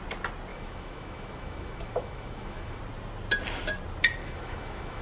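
Porcelain bowls, spoons and a ladle clinking lightly at a dinner table, a few scattered ringing clinks with a small cluster about two-thirds of the way through, as soup is ladled into a small bowl.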